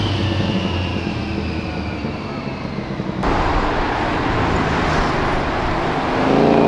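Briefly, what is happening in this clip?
Street traffic with several cars passing close by in turn, their engines revving loudly, each engine note swelling and falling away as the car goes past.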